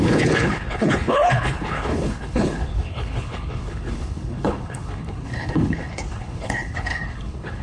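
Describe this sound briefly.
Cups and dishes clinking and knocking while pet monkeys get their milk smoothie.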